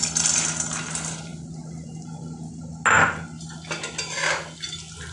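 Chopped cashews and almonds tipped into hot ghee in a kadhai, hissing for about a second and a half, then a metal ladle knocking and scraping against the pan, with the loudest knock about halfway through and another near the end.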